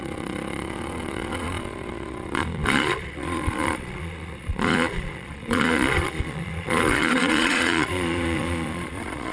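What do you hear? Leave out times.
Suzuki LTR450 sport quad's single-cylinder four-stroke engine revving hard, its pitch rising and dropping again and again as the throttle is worked on a motocross track, over a steady rushing noise. A few sharp knocks stand out.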